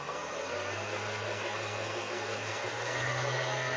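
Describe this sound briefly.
Kitfort stand mixer starting up and running steadily, its whisk beating egg whites in the steel bowl.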